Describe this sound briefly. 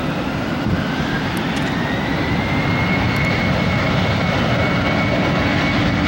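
Twin turbofan engines of an Embraer E-Jet spooling up to takeoff thrust.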